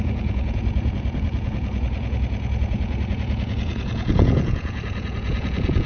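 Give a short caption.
Small outboard motor running steadily, driving the boat along at low speed.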